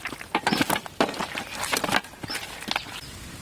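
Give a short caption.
Hands handling raw fish bone pieces coated in chili sauce on a metal tray.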